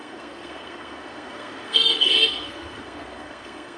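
A horn sounding two short honks in quick succession about two seconds in, over a steady background hiss.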